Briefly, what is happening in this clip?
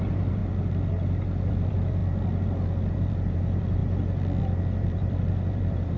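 Engines idling with a steady low rumble that never revs or changes, from the sled tractor and the waiting diesel pull truck.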